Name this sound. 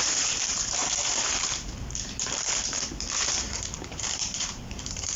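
packaging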